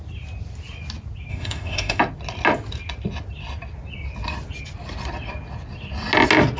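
Handling sounds of a wooden workpiece on a scroll saw's metal table while the blade is threaded through a drilled starter hole: two sharp knocks about two seconds in, faint scattered ticks, and a louder cluster of clicks and clinks near the end. The saw is not running.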